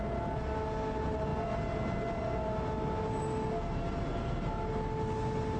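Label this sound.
crossing alarm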